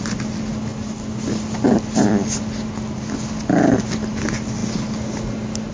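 Two puppies play-fighting, with short play growls: two about one and a half seconds in and one louder one about three and a half seconds in. A steady low hum runs underneath.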